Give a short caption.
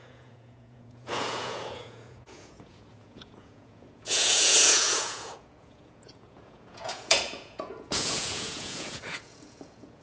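A man's forceful breathing through the mouth while pressing a set on a Smith machine bench press.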